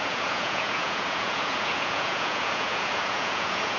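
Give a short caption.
Steady rushing of fast-flowing water, even and unbroken throughout.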